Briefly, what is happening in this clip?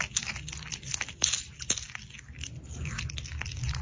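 Capuchin monkey chewing popcorn with its mouth open.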